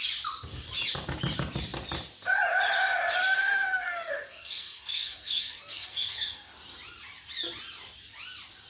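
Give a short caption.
Aviary of ringneck parakeets chirping constantly with short high calls.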